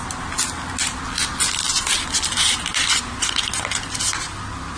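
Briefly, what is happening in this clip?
A square of origami paper crinkling and rustling under the fingers as it is folded and pinched into a lotus, in irregular crisp crackles.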